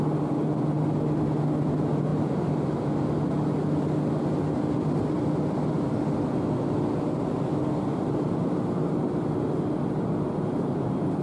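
A Hiroshima Electric Railway 5100-series low-floor tram stands at the platform with its onboard equipment running. It gives a steady low hum over an even rushing noise.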